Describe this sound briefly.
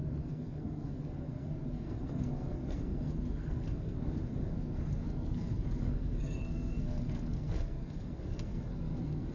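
Steady low road and engine rumble inside a car's cabin, easing a little as the car slows.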